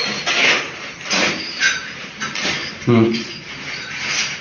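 Light metallic clinks and knocks of stainless steel railing tubes being handled and positioned, in short separate bursts, with brief low voices.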